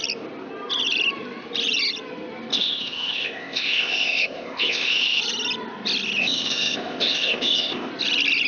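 Budgerigar nestlings calling: about a dozen short, harsh calls in a row, roughly one a second, over a steady low background noise.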